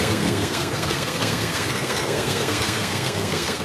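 Many camera shutters clicking rapidly and overlapping into a steady crackle.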